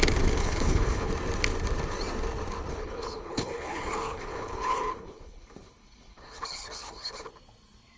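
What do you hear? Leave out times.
Onboard sound of a Traxxas X-Maxx electric RC monster truck driving over dirt and gravel: a steady motor whine under tyre noise and a rapid clatter of stones and knocks against the body.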